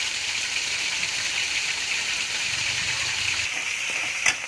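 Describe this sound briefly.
Frying in a steel wok.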